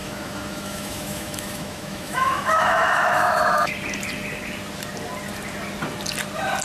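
A rooster crows once about two and a half seconds in, one long call. Near the end comes a shorter, weaker call mixed with a few light clicks.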